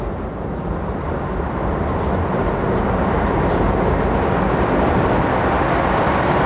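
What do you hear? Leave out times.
Diesel engine of an M 131.1 railcar working hard as the railcar pulls away.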